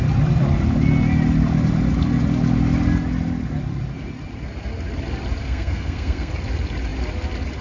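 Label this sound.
vehicle engine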